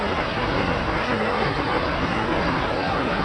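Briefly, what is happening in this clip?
Steady rush of wind over the onboard camera of an Eachine Micro Skysurfer RC plane in flight, with a faint steady motor whine beneath it.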